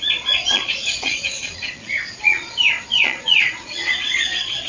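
Small birds chirping: a quick run of short, high chirps, then three or four downward-sliding calls about halfway through.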